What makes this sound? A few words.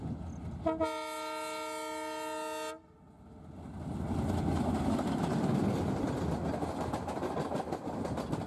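train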